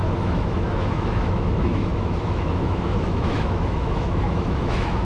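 State Railway of Thailand passenger train on the move, heard from inside an open-windowed carriage: a steady, loud rumble of the wheels on the rails.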